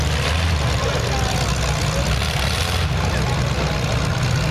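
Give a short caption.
Several race cars' engines idling and running at low speed as the cars roll slowly into position, a steady low drone.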